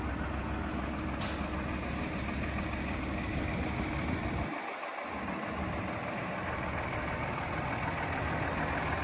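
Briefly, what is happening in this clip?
A 2011 Peterbilt 348 garbage truck's engine idling steadily.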